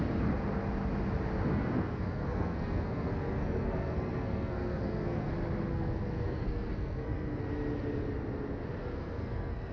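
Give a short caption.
Single-cylinder engine of a Linhai 500 ATV running at road speed, with wind noise over the helmet microphone.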